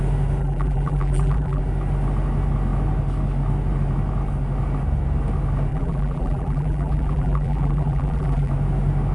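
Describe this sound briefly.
Steady low engine drone and road rumble of a double-decker bus on the move, heard from on board.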